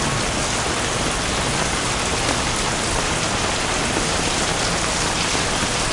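Shower running: a steady hiss of spraying water.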